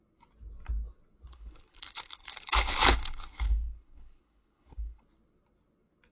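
A foil hockey-card pack wrapper being torn open and crinkled: a dense crackling rustle that builds about one and a half seconds in, is loudest around two and a half seconds in and stops at about four. A few soft bumps of cards being handled come before and after it.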